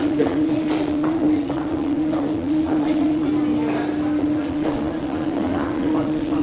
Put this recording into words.
The Underground station, trains comming and going, and sometimes it´s amazingly silent!